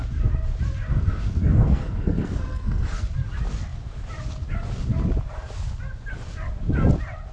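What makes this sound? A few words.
beagle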